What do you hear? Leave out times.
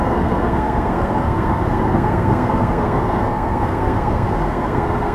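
Steady road and tyre noise of a car driving on a highway.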